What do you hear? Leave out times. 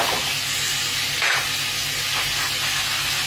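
Lamb steaks frying in a hot pan, a steady sizzle.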